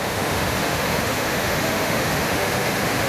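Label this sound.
flowing water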